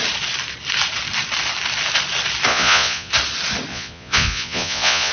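Tissue-paper sewing pattern rustling and crinkling as hands fold it over and smooth it flat, in faint, uneven bursts.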